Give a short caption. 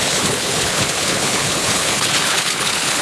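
Torrential rain and hail from a supercell's core pelting a car's roof and windows, heard from inside the cabin, with 100 km/h wind gusts.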